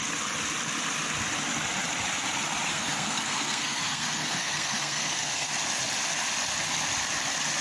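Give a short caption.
River water rushing steadily over a small rocky cascade into a pool.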